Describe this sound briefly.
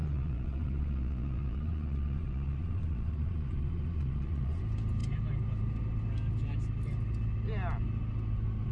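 Steady low rumble of a car's engine and tyres, heard from inside the cabin as it drives slowly along a paved road.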